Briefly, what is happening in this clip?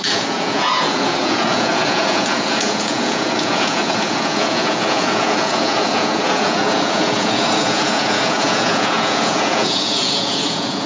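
Pieces of triggerfish sizzling on a wire grill rack over hot elements, a steady hiss.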